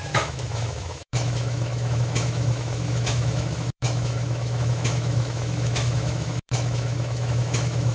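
Chicken adobo in soy sauce and vinegar boiling hard in a wok, its sauce reducing down: a steady low rumble with small pops, broken off for an instant three times.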